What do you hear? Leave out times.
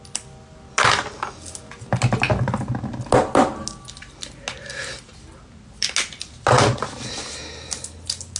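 Makeup items and packaging handled close to a phone microphone.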